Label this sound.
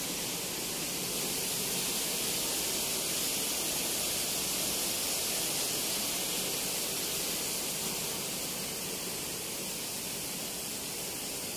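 fountain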